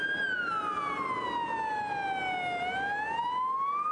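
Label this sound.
siren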